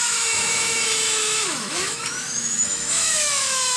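Electric power drill running into the terrace floor, its motor whine steady. Its pitch drops sharply about two seconds in and climbs back up, then sags briefly again a second later.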